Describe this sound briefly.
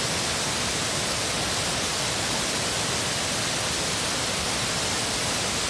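Kapuzbaşı waterfall: a steady, loud rush of falling water, a hiss spread evenly from low to high pitch.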